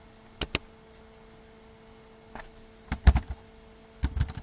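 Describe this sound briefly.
Computer keyboard typing in short bursts of rapid keystrokes, with single clicks in the pauses between bursts, over a faint steady hum.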